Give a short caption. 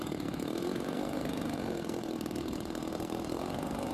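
Radio-controlled aerobatic model plane's propeller engine.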